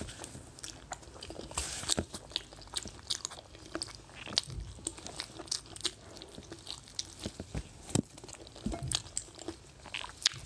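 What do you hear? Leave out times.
A person biting and chewing pork trotters: a steady run of wet clicks and smacks from the skin and cartilage.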